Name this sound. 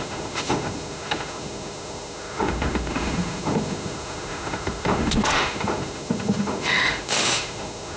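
man groaning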